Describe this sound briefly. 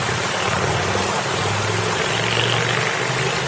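Water spilling over a boulder fountain, a steady splashing, over the low engine hum of road traffic.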